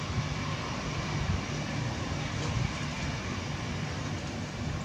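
Boeing 787-8 jet engines at takeoff thrust during the takeoff roll: a steady low rumble with a hiss over it.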